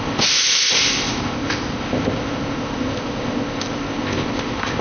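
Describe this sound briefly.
A few sharp metal clicks of steel bolts being handled and hand-started into a transmission adapter plate, over a steady hum.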